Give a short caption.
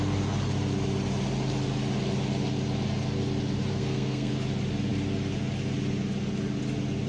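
Husqvarna YTH22V46 riding lawn mower's V-twin engine running steadily under mowing load, with the deck blades cutting grass.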